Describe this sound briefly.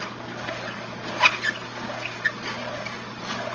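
Hurom slow juicer's auger crushing leafy greens and apple, with a steady low motor hum and irregular cracks and snaps as the produce is pushed through and pressed.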